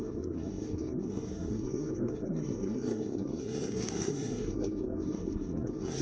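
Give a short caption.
A steady low hum runs throughout.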